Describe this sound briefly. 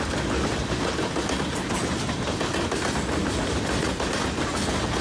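Freight cars of a passing New York, Susquehanna & Western train rolling by close up: a steady rumble and rattle of wheels on rail.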